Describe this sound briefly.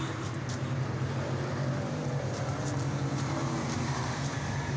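Car engine idling steadily as a low, even hum, heard from beneath the car beside the exhaust pipe and silencer.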